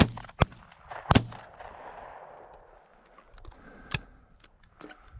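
Shotgun shots at a flushed covey of quail: two loud, close blasts about a second apart near the start with a fainter shot between them, then another fainter shot about four seconds in.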